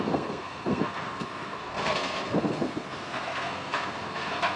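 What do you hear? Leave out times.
Hydraulic excavators running as they tear into a stadium's concrete and steel, with repeated crunching and clattering of breaking, falling debris over the steady engine noise.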